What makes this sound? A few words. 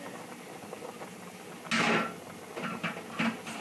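kitchen faucet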